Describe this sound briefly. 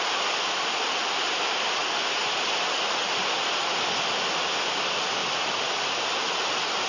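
Ocean surf breaking on a beach: a steady, even rush of waves.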